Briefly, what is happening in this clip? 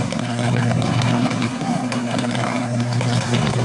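Pole-mounted utility transformer arcing after a fault: a steady low electrical buzz with continuous crackling and sizzling from the arc.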